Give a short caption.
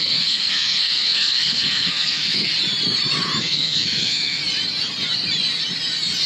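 A huge flock of ring-billed gulls calling all at once, a dense, unbroken din of overlapping high cries, with a low rushing noise underneath.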